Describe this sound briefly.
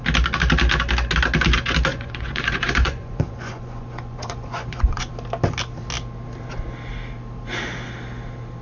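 Computer keyboard typing: a few scattered keystrokes.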